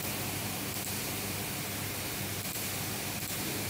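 A few faint, spaced-out clicks from operating a computer (mouse and keys) over a steady low hiss.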